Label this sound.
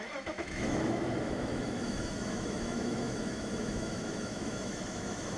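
car engine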